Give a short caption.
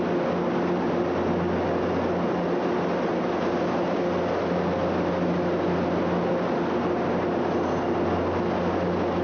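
MBTA commuter rail train of bilevel coaches moving slowly through the platform, over the loud, steady drone of a diesel locomotive engine.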